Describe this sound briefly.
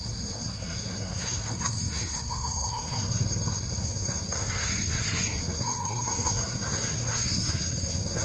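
Outdoor ambience: a steady high insect drone.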